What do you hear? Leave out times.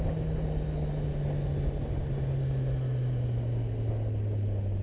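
Car engine and road noise while driving, with a steady low rumble. The engine note shifts with speed.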